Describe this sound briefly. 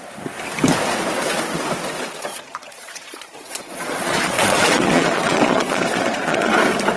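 A plastic sit-on-top kayak hull dragged down a dirt bank and into shallow water, scraping and swishing in several bouts with scattered knocks.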